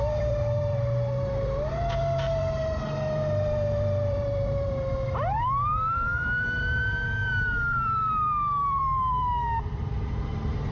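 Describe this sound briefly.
Fire truck siren.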